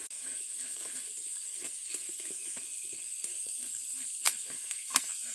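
Steady high-pitched drone of insects in the background, with a few sharp clicks or knocks, the loudest about four and five seconds in.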